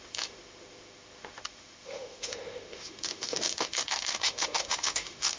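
Foil booster-pack wrapper crinkling as it is handled: a couple of light clicks, then about halfway through a rapid run of sharp crackles.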